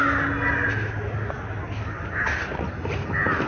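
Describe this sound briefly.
Crows cawing.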